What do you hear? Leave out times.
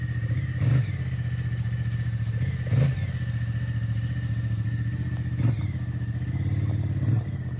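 Honda Talon side-by-side's parallel-twin engine running as it drives.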